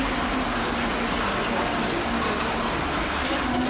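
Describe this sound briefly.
Steady hiss of rushing or falling water, with faint voices murmuring underneath.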